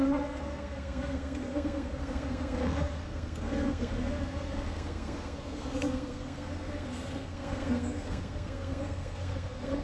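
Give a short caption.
Many wild honey bees buzzing loudly around their nest in a hole in the ground, stirred up by smoke from a bee smoker. A dense, steady hum that swells and dips.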